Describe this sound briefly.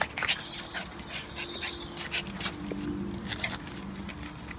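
Small white fluffy dog mouthing and snapping at a hand in play, making short low drawn-out vocal noises over and over, with sharp clicks scattered throughout.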